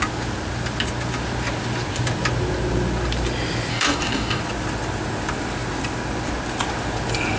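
Small, scattered plastic clicks and taps as laptop connectors and internal parts are handled, with one sharper snap about four seconds in, over a faint low steady hum.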